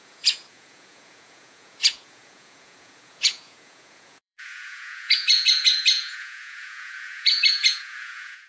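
Great spotted woodpecker's short 'kik' call: three single calls about a second and a half apart. Then, over a faint background hiss, a quick series of about six calls followed by three more.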